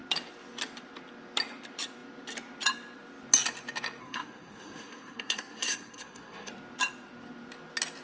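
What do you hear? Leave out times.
Steel and fiber clutch discs being laid one by one onto the over/under powershift clutch pack of an Oliver 1855 tractor, giving irregular sharp metallic clinks.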